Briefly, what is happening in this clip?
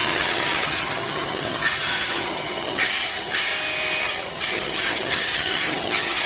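Hard drift tyres of a 3Racing Sakura D4 1/10 RC drift car scraping across a smooth painted floor as it slides, a steady hissy rasp. It drops away briefly a couple of times.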